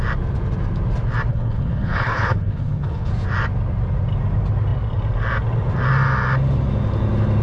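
Cab interior of a Peterbilt 379 semi truck, its CAT C15 diesel running steadily under the floor, the pitch rising a little about six seconds in. Several short bursts of hissing static from the CB radio speaker come at irregular moments.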